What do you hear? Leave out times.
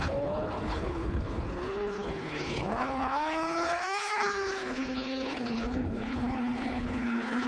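Several carcross buggies racing on dirt, their high-revving motorcycle engines rising and falling through gear changes, with several engines heard at once.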